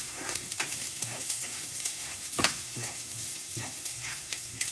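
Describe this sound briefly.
Minced garlic frying in oil in a nonstick pan, with a spatula scraping and tapping against the pan.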